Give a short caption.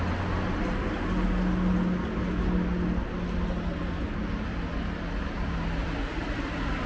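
Road traffic noise.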